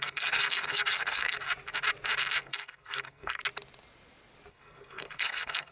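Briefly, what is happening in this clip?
Scattered clicks and knocks.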